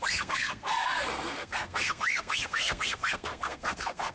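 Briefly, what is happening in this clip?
Foam applicator pad scrubbing black-top dye gel into a porous convertible soft top.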